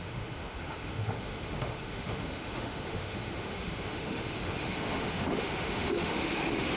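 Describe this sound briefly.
Steam tank locomotive working a train of coaches past, its exhaust loud and busy. After a sudden cut it is much quieter, with a few knocks.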